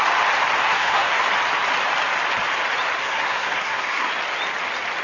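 Canned crowd applause, loudest at the start and slowly fading.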